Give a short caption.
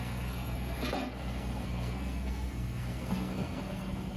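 Bobcat E19 mini excavator's 3-cylinder Kubota diesel running steadily under hydraulic load as the machine slews around on its tracks.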